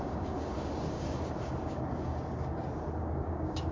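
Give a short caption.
A steady low rumble.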